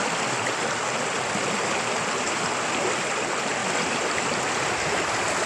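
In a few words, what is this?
river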